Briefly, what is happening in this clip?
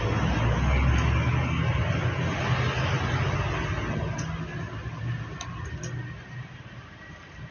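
Background road-traffic noise.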